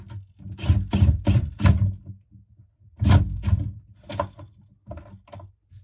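Milwaukee 12-volt cordless impact driver hammering on the screws of a two-stroke engine's fan housing, in several rattling bursts with short pauses between them, the later bursts briefer.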